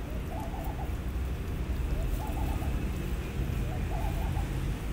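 A dove cooing in the background, three short calls about a second and a half apart, over a steady low rumble.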